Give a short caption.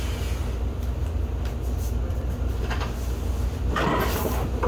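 A person settling into a leather recliner with an acoustic guitar: faint shuffling and knocks.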